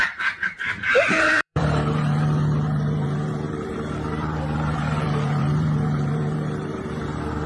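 A quick run of sharp smacks. After a cut about one and a half seconds in, a motorcycle engine runs at a steady speed, its pitch wavering near the end.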